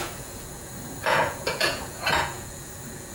ul.Mazurska 44/46 Górna, Łódź, Polska - making vanilla pudding